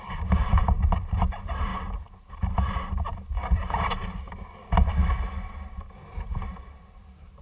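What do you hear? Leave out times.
Water splashing and lapping against a kayak's hull as it is paddled, in uneven surges.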